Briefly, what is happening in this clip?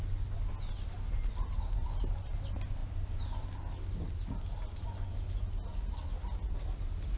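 Chickens clucking.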